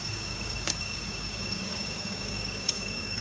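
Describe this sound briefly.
Steady high-pitched insect drone.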